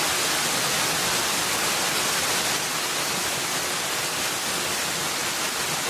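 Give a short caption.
Waterfall: a steady rush of falling water, heavy in the high hiss, with no break.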